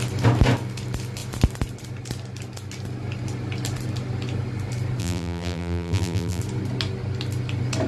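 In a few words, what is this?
frying oil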